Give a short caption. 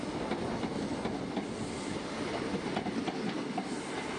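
A train running through the station: a steady, even running noise with scattered clicks of the wheels over the track.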